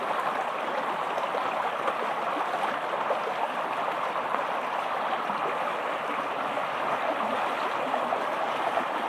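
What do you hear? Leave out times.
Shallow stream running over stones, a steady rush of water.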